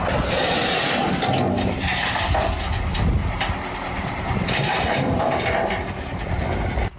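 Diesel dump truck engine running as the truck tips its load of soil and construction waste, a rough, uneven noise that swells and eases.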